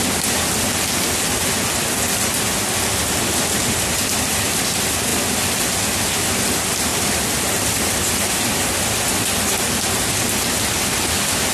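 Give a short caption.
Heavy rain falling steadily, an even hiss with sharper drop hits scattered through it.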